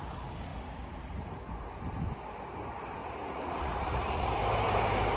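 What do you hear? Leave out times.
A CrossCountry InterCity 125 (HST) approaching and passing at speed.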